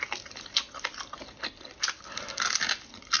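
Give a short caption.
Close-miked eating of shellfish in sauce: wet mouth clicks, smacking, biting and chewing.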